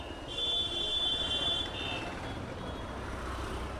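A high-pitched vehicle horn sounds one steady note, with two short breaks, for about two seconds, over the low rumble of a motorcycle and slow town traffic.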